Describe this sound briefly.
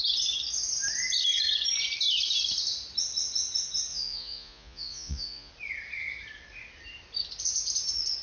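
Songbirds singing in repeated phrases of rapid, high trills and chirps, in three bouts separated by quieter gaps.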